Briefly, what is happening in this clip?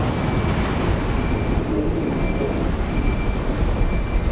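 Railcar mover's diesel engine running steadily as it tows a dead electric locomotive, with a repeating high warning beep throughout.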